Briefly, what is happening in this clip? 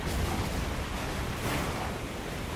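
Storm at sea.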